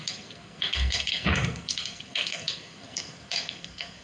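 Mustard, cumin and fenugreek seeds crackling in hot oil in a kadai as the tempering begins: scattered, irregular sharp pops, with a couple of duller knocks about one to one and a half seconds in.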